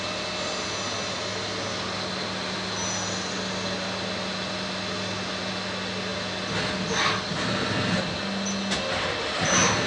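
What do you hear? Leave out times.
Tsugami CNC lathe powered up, with a steady machine hum.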